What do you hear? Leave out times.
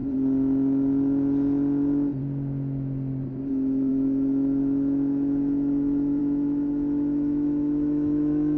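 Triumph Tiger 800 XRx's inline three-cylinder engine running through a LEXTEK RP1 slip-on exhaust with its baffle removed, cruising at highway speed. The exhaust note is steady and slightly loud; its pitch creeps up slowly, drops back sharply several times, and there are a few quieter stretches.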